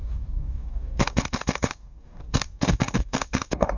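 Airsoft guns firing two short rapid bursts of sharp cracking shots about a second apart, followed by a few fainter shots near the end.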